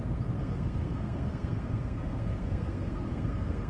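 Steady low drone of a Freightliner semi-truck with a Detroit diesel engine cruising at highway speed, engine and road noise heard from inside the cab.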